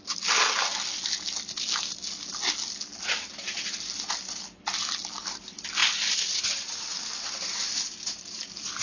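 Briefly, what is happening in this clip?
Aluminium foil crinkling and crackling as hands fold and press it tightly around pork ribs.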